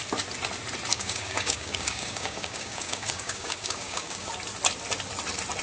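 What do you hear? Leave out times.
Ground masala gravy frying in oil in a pan: a steady low sizzle with scattered crackles and pops, as raw chicken pieces are added.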